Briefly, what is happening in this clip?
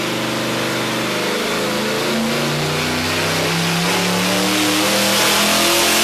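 Twin-turbo 454 small-block Chevy V8 on an engine dyno making a full-throttle pull.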